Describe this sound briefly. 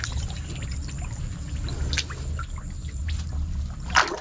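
Hands sloshing and splashing in shallow muddy water while groping for fish, with scattered small splashes and a steady low rumble underneath.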